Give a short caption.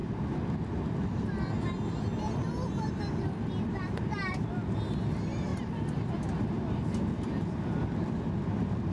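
Steady, loud cabin noise of a Boeing 737-8200 on final approach, heard from a window seat over the wing: engine drone and rushing air over the extended flaps, with no change in level.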